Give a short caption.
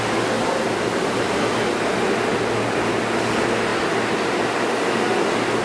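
Alstom R160A subway train standing in the station with its doors open: a steady hiss from its air-conditioning and ventilation over a low, steady hum from its onboard equipment.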